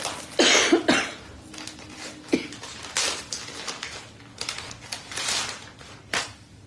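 A person coughing, three quick coughs about half a second in, followed by a few quieter short noises.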